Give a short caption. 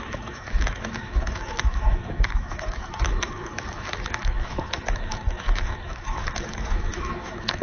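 Two budgerigars eating from a dish of pellets: a steady stream of small, irregular clicks and crunches as their beaks peck at and crack the pellets.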